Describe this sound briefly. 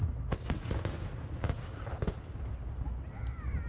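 Aerial firework shells bursting.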